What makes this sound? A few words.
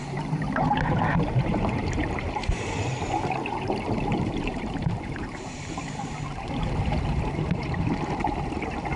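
scuba bubbles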